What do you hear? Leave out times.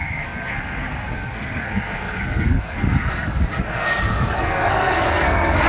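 Boeing 737 freighter on its landing approach.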